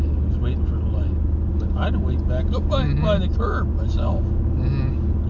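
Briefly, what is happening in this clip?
Steady low rumble of engine and road noise inside a moving vehicle's cabin.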